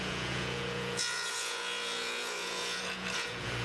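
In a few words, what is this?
radial arm saw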